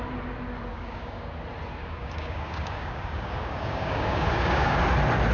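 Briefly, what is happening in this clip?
Siemens Vectron electric locomotive hauling red double-deck coaches past at speed, with wheels rumbling on the rails.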